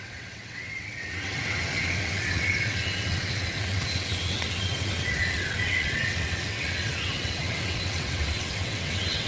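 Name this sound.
birds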